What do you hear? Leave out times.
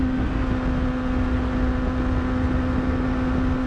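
Kawasaki Z800's inline-four engine through an Akrapovic exhaust, running hard at high revs as the bike cruises at speed, with wind rumble on the microphone.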